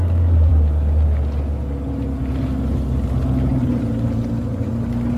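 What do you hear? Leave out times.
Off-road 4x4's engine running in low gear over a rutted mud track, heard from inside the cabin.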